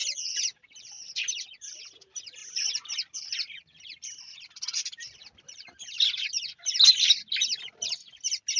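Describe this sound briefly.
A flock of budgerigars chattering: a dense, continuous warble of fast high chirps and twitters in bursts with brief gaps.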